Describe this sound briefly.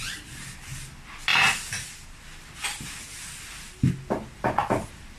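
Thin wooden rolling pin knocking against a wooden tabletop as it is set down and handled.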